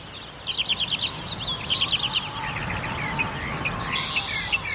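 Small songbirds chirping in quick bursts of short, high notes and buzzy trills, several calls overlapping, over a low, steady background rumble.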